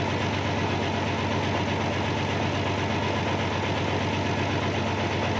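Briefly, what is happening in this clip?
Backhoe's diesel engine idling steadily, heard from the operator's cab.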